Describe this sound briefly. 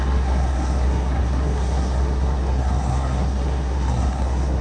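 Kubota SVL95-2 compact track loader's four-cylinder turbo diesel running steadily.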